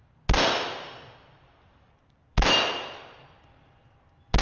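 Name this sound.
pistol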